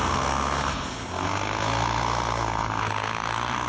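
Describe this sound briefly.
Motorcycle engines of track-kit snow bikes running and revving as they ride over snow, the pitch repeatedly climbing and dropping with the throttle.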